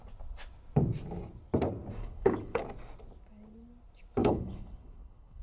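A handful of knocks and thuds, about five over four seconds, each with a short ringing tail; the third and fourth come close together.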